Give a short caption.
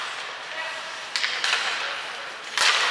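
Ice hockey play: several sharp clacks of sticks and puck.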